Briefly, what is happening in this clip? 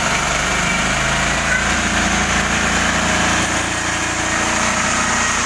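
Engine of a portable band sawmill running steadily while the saw head travels along a log, sawing it into rafters in one pass.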